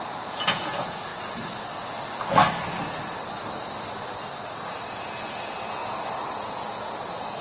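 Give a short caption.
Steady, pulsing, high-pitched insect chorus with a faint low hum beneath.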